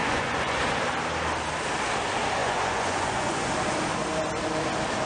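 Tyres hissing on a rain-soaked road as cars pass, then a vintage electric tram coming up on its rails, with its steady whine growing louder over the last couple of seconds as it draws close.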